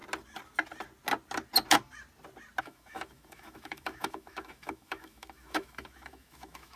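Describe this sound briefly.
Irregular clicks and rattles as a stiff, tight-fitting part is wiggled loose from a Brother Project Runway sewing machine.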